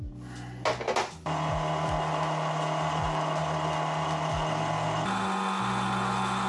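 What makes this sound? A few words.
lathe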